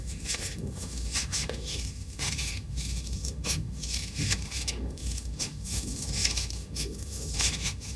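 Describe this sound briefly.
Scissors cutting around a circle of glitter sparkle sheet: a run of small, irregular snips and crackles as the blades bite through the sheet and it rustles in the hand.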